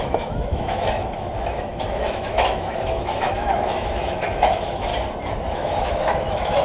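Wind rumbling on the camera's microphone, with sharp metallic clicks and clanks every second or two from the safety-harness trolley and carabiners on the overhead rail.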